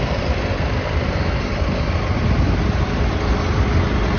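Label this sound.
tractor engine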